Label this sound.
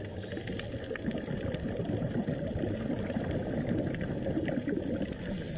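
underwater water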